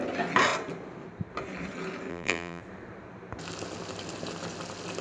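A few scattered light clicks and knocks over a faint steady hum, the sharpest about half a second and two and a half seconds in.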